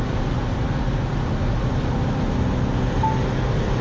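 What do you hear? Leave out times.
Inside the cabin of a 2019 Ford S-MAX AWD at motorway speed: steady road and tyre rumble.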